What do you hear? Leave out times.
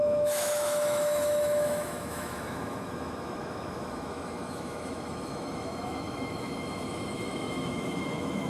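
Keikyu New 1000 series electric train pulling out of the station.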